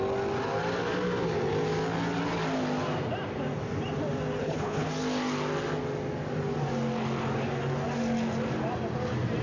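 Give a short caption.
Several dirt-track stock cars' V8 engines running hard in a race, their pitch rising and falling as the cars accelerate down the straights and lift into the turns, with more than one engine heard at once.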